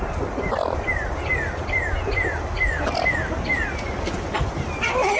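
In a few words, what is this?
chicken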